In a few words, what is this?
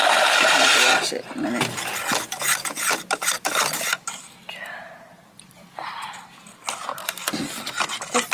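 toy toilet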